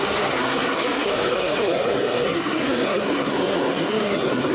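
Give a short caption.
A Su-27 fighter's two jet engines on full afterburner during takeoff: a loud, steady rush of jet noise.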